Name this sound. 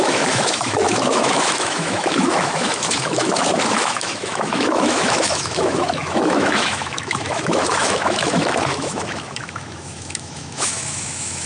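kayak paddle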